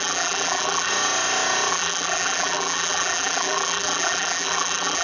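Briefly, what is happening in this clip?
A machine running steadily: a continuous whirring hum with several unchanging tones.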